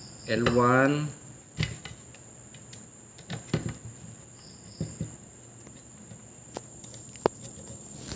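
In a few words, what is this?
screwdriver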